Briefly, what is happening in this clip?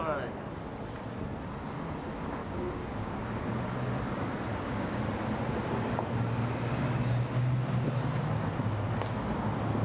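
Steady road-traffic noise.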